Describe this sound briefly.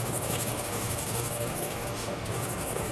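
Graphite pencil scratching and rubbing lightly on drawing paper as the face of a portrait is shaded, over a steady low hum.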